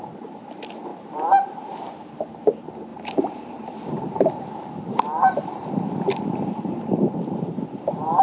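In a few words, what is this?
bird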